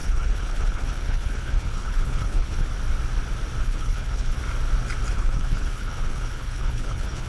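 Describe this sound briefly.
Wind buffeting the microphone: an uneven low rumble.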